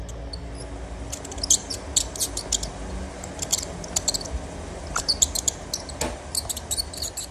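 Mice squeaking: clusters of short, high-pitched squeaks in rapid runs, coming in several bouts over a steady low hum.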